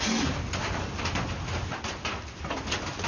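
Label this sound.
ratchet strap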